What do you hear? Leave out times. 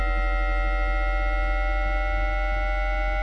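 JR East E2-1000 Series Shinkansen's 3-level IGBT VVVF inverter and traction motor, picked up electrically by an inductor coil rather than a microphone, whining in layered steady tones during acceleration in asynchronous PWM mode.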